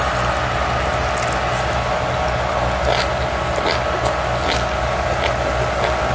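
A person chewing a mouthful of stir-fried fern, with about six short sharp clicks from about two and a half seconds in, over a steady low hum.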